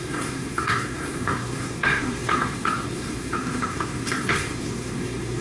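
Mashing avocado and stirring in guacamole seasoning in a small bowl by hand, the utensil giving irregular clinks and scrapes against the bowl.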